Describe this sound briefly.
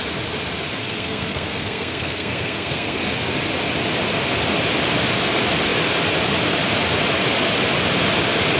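Steady hiss of heavy rain mixed with the running noise of a passenger train moving along a station platform, heard from the train's open doorway.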